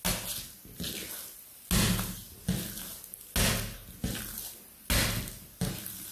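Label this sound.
dough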